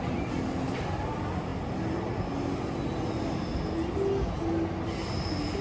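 Busy outdoor shopping-street ambience: a steady wash of noise with a simple tune playing over it from a shop, and a few faint high tones.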